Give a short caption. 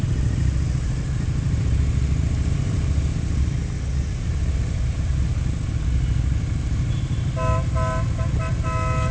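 Harley-Davidson touring motorcycle's V-twin engine running steadily under way.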